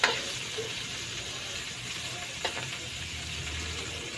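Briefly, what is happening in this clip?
Chicken pieces sizzling in hot oil in a wok, stirred with a spoon that clicks and scrapes against the pan.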